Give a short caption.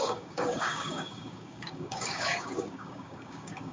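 A spoon stirring thick buttermilk curry in a pan: faint, irregular wet swishing and scraping.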